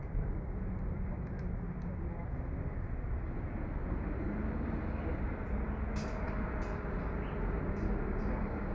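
Steady rush of wind and choppy seawater, with a low rumble and a few faint ticks.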